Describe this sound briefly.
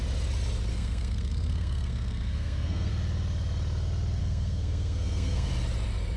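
Harley-Davidson Ultra Limited's V-twin engine running at low revs during slow-speed riding and turning. Its pitch and loudness rise and fall several times as the touring motorcycle comes and goes past.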